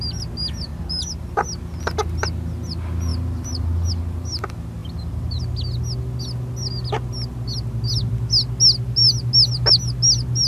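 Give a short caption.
Newly hatched chicks peeping continuously.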